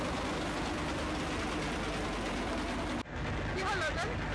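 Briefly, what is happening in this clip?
A boat's engine running steadily, heard from on board.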